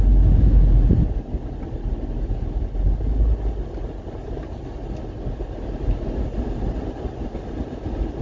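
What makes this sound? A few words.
car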